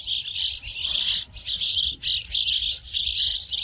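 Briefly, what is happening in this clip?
A group of juvenile cliff swallows chirping and twittering, dense and continuous, with irregular low thumps underneath.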